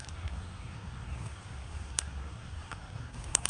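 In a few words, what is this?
campfire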